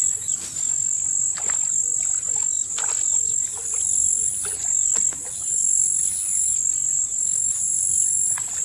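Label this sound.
insects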